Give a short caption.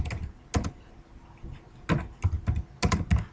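Typing on a computer keyboard: irregular runs of keystrokes with short pauses.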